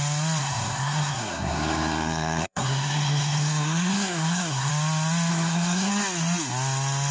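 Chainsaw cutting into the trunk of a huge sao đen (Hopea odorata) tree, its engine pitch dipping and recovering as it works under load. A little over a second in, the engine drops to idle and the sound cuts out for an instant. The saw then comes straight back to high revs and keeps cutting.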